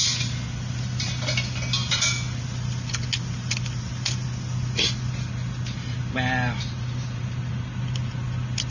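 A steady low hum with scattered light clicks and taps, as of hands working on battery terminals and crimp connectors. A short sharp burst comes just after the start, and a brief murmured voice about two-thirds of the way through.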